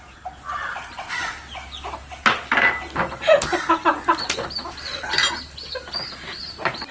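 Hens clucking in the background in short, scattered calls, with a sharp click about two seconds in.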